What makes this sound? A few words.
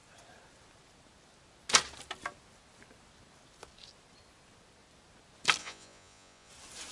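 objects handled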